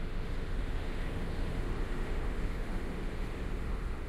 Changhua, Taiwan - Intersection
Traffic Noise, In front of convenience stores, Zoom H4n + Soundman OKM II